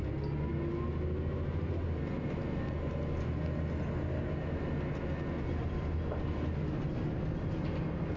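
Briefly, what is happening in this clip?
Scania L94UB single-decker bus heard from inside the saloon while under way: its rear-mounted diesel engine and ZF automatic gearbox running steadily, with road noise.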